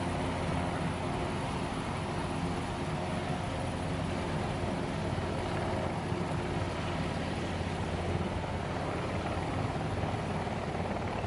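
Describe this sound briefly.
Eurocopter AS332 Super Puma's twin turbine engines and four-bladed main rotor running steadily as the helicopter sits on the pad and lifts into a low hover.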